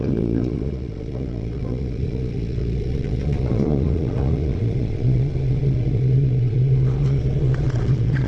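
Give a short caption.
A car's engine running steadily at low revs, heard from inside the cabin, settling into a steady idle as the car comes to a stop.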